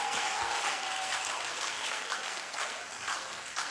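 Congregation applauding, the clapping slowly dying away.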